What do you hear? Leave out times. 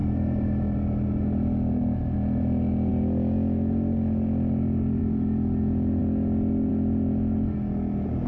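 An off-road vehicle's engine running steadily while riding.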